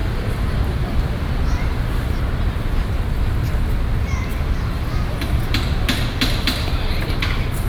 古莊公園, Taipei City - in the Park
in the Park, Child, Construction sound